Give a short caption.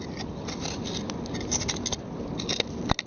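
Irregular small clicks, clinks and scrapes of grit, pebbles and shell in compacted river-foreshore mud as a buried clay tobacco pipe is wiggled and picked loose by hand.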